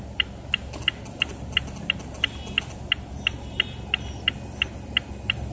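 A Mazda's turn-signal indicator ticking evenly, about three ticks a second, over a low engine and cabin hum.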